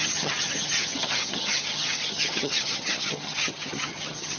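Carbon fishing pole sliding through the angler's hands as it is shipped out to plumb the depth: a dry rubbing hiss made of many short, irregular scrapes.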